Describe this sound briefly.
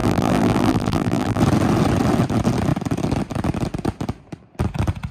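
Sicilian ground fireworks battery (batteria alla lucchese) going off.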